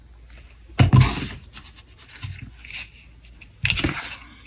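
Paper and craft tools handled on a cutting mat: a sudden knock with a short rustle about a second in, then a brief scratchy rustle of paper a little before the end.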